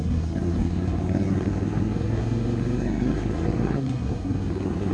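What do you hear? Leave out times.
BMW S1000R's inline-four engine accelerating through the gears over a steady rush of wind.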